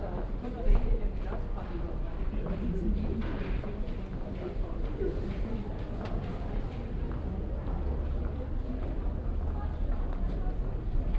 essen, main station, foyer
Das Betreten des Hauptbahnhofes von Essen an einem frühen Nachmittag. Menschen mit Gepäck gehen vorüber, Fragen an der Information - die generelle Atmosphäre.
Walking inside the main station of essen in the early afternoon. People with luggage passing by, questions at the information desk, general atmosphere.
Projekt - Stadtklang//: Hörorte - topographic field recordings and social ambiences
9 June, 19:56